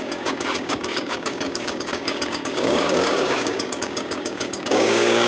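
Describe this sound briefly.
Handheld gas leaf blower running, blowing loose debris off a roof seam.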